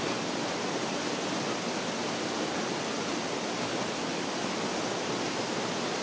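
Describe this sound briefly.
Steady rush of water from a large waterfall.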